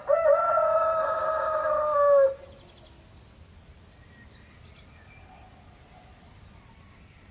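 Rooster crowing once: a cock-a-doodle-doo of about two and a half seconds with a short break near its start, cutting off sharply. It is followed by a few faint, brief bird chirps.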